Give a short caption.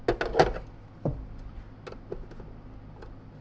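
Scattered clicks and knocks of hard plastic as screws are tightened with a screwdriver on a Lindhaus HF6 canister vacuum's housing and the body is pressed and handled.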